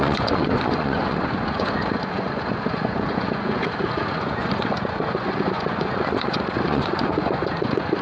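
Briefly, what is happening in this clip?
Trials motorcycle engines running at low revs down a rocky trail.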